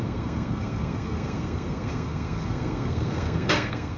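Diesel engines of SANY hydraulic excavators running under load as they lift a wooden hut, a steady low rumble. A single sharp knock sounds about three-quarters of the way through.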